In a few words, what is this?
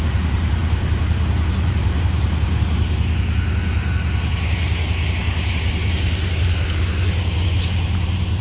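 crossing bell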